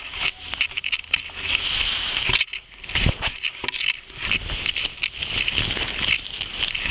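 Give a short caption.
Clattering handling noise and footsteps as a handheld camera is carried through a room and out a door onto a street.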